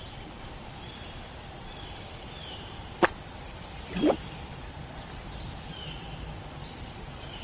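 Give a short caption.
Steady, high-pitched insect chorus.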